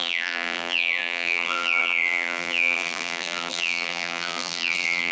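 Repeated high-pitched animal calls, each sliding sharply down in pitch and then holding briefly, about one or two a second.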